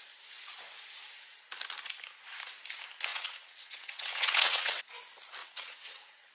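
Plastic diaper packaging crinkling and rustling in irregular bursts as a baby monkey handles the pack and rummages inside it. The rustling is loudest about four and a half seconds in.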